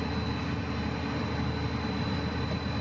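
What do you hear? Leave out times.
Twin Pratt & Whitney Canada JT15D turbofans of a Hawker Beechcraft 400XP running at idle, heard from inside the cabin as a steady whine with a high tone.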